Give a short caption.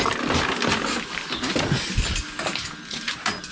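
Rustling and clatter of someone climbing out of a BMW E46 325Ci coupe.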